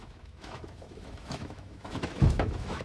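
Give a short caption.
Clothing, a wallet and a backpack being handled.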